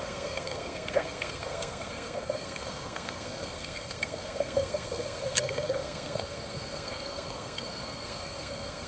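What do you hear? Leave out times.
Underwater ambience picked up by a camera in a housing.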